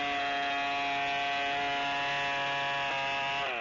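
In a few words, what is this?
chainsaw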